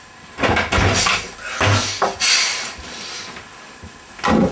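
A wooden interior door being opened: a series of clicks and knocks from the handle, latch and door in the first few seconds, and another short knock near the end.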